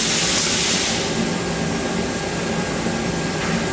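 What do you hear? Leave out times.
Haas ST-15Y CNC turning center running, a steady machine hum with several held tones.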